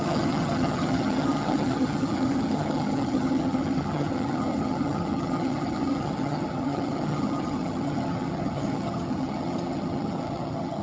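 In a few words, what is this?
tractor engine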